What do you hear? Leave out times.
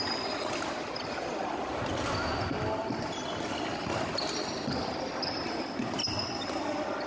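Badminton rally on a wooden sports-hall court: rackets striking the shuttlecock with sharp pops at irregular intervals, and sneakers squeaking briefly on the floor, over the echoing background noise of a busy hall.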